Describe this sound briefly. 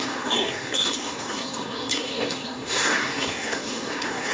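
Mouth sounds of a person eating rice and curry by hand.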